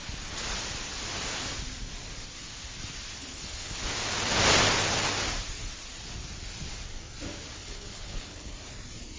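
Whiteboard marker drawing lines on a whiteboard: several drawn-out scratchy strokes, the loudest about four seconds in, over a steady hiss and a faint low hum.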